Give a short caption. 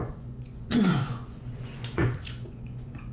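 Wet, smacking eating sounds of a person chewing saucy rotisserie chicken with the mouth open, with scattered small clicks. Two short vocal sounds break in.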